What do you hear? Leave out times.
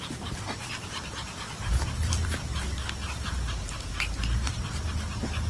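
Siberian husky panting softly.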